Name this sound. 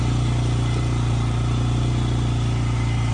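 ATV engine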